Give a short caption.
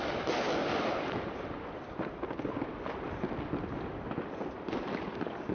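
Aerial fireworks going off all around: a continuous rumble of overlapping bangs with frequent sharp cracks.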